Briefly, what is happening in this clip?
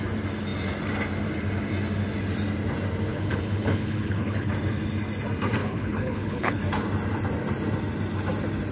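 An engine running steadily at constant speed, a low even hum, with a few faint knocks.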